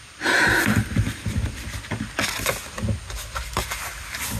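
Tabletop handling noise: a rustle about half a second in, then light clicks and taps as a small card of watercolour paper is picked up and handled and a plastic water brush pen is set down on the table.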